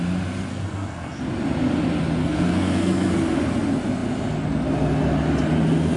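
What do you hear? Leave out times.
Road traffic at an intersection.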